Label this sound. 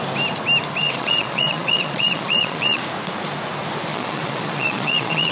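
duckling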